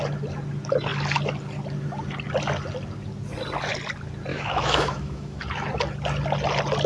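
Footsteps wading through shallow water over a muddy, clay-like sandbar, a swishing splash with each stride about once a second. A steady low hum runs underneath.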